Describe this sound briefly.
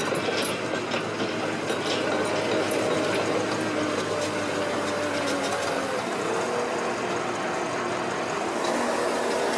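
Diesel engine of a tracked drainage plow machine running steadily.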